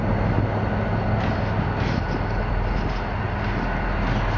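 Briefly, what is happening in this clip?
Diesel locomotives BNSF 3188 and BN 2740 running and rolling slowly past.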